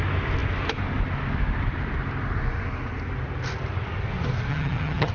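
Steady low rumble of nearby highway traffic. A few light knocks and clicks sound as someone climbs aluminium RV entry steps.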